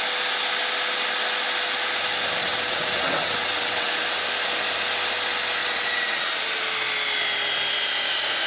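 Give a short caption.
Drill press with a large hole saw running and cutting into plywood.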